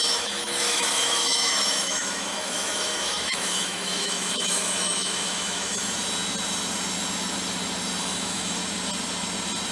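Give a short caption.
Table saw running steadily while its blade cuts a shallow slot across an 18 mm plywood panel pushed over it on a crosscut sled, pass after pass, to clear a 10 mm deep dado.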